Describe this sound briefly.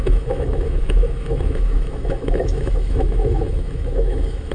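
Choppy harbour water lapping and slapping against the hull of a small moored boat, with a steady low rumble of wind on the microphone.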